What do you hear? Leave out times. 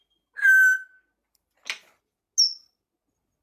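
African grey parrot whistling.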